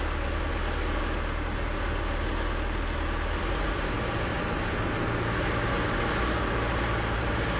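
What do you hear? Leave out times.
Diamond DA20 light aircraft's piston engine and propeller droning steadily, heard inside the cockpit.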